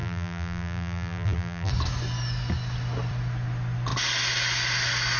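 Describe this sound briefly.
Steady low hum with a few light clicks.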